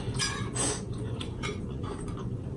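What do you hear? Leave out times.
Close-up eating sounds of spicy Korean instant noodles: chewing and slurping.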